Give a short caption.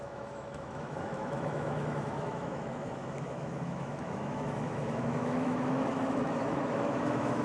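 A vehicle's engine running under a steady rumble.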